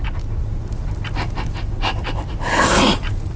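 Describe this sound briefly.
A man's heavy breaths.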